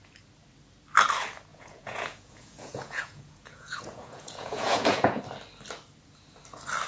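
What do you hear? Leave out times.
Close-up crunching and chewing of crisp Lotus caramelised biscuits, many short crackles between bites.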